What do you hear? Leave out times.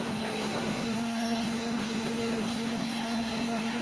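Hot melt adhesive label coating machine running.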